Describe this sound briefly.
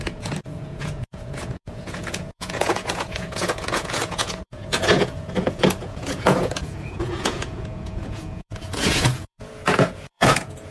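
Plastic-wrapped snack packs crinkling and clicking as they are set one after another into a plastic storage basket.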